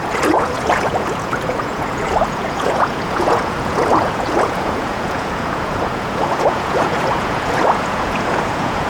Montargil, Ponte de Sor Municipality, Portugal - pond and fliyng birds
small pond, water rustling, flyby birds and crickets, Foros do Mocho, Montargil, mono, rode NTG3 shotgun, Fostex FR2 LE